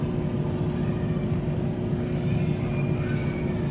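Steady low rumble with a constant hum underneath, unchanging throughout.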